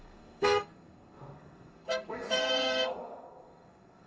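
Car horn honking three times: a short honk, a brief beep about a second and a half later, then a longer honk of about half a second. A steady hiss cuts in just before the first honk.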